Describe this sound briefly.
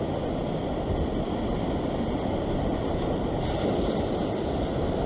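Ocean surf washing against and over a rock ledge: a steady rush of water with gentle swells, with wind rumbling on the microphone.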